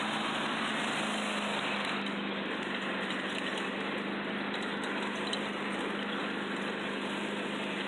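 John Deere 100 Series riding lawn mower engine running steadily as the mower is driven across grass, its hum dropping slightly in pitch about one and a half seconds in.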